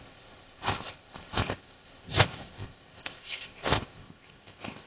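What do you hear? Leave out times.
A hooked rohu thrashing as it is hauled out of the pond.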